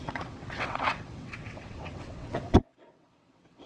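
Boxer dog mouthing close to the microphone: irregular wet clicks and scrapes. A sharp knock comes a little under three seconds in, and the sound then drops out abruptly.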